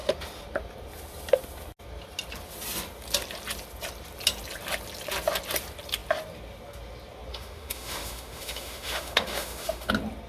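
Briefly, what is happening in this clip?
A wooden spoon stirring a wet mixture of shredded chicken, cheese, buffalo sauce and ranch dressing in a heavy black pot: irregular squelching and scraping, with occasional sharp knocks of the spoon against the pot.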